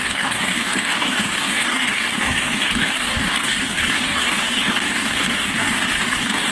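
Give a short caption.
Running water.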